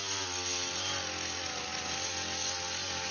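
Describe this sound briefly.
Engine-driven brush cutters running and cutting grass and weeds, the engine pitch rising and falling as the throttle and load change with each swing.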